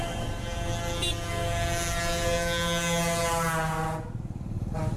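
Bus horn blowing one long steady note for about four seconds, dropping slightly in pitch before it cuts off, over the steady rumble of the motorcycle and wind noise.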